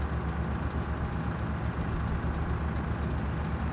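A diesel engine idling steadily, a deep, fast, even throb that does not change.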